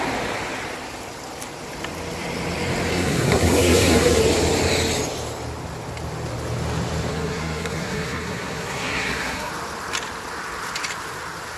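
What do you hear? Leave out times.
Rake working through sticks and debris in shallow water at a culvert rack, with splashing and sharp scrapes.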